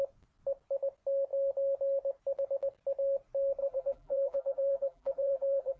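Morse code tone at one steady pitch, keyed in short and long beeps (dots and dashes) at a brisk pace, as sent by a ham radio operator. About a second before the end a fuller, louder sound comes in.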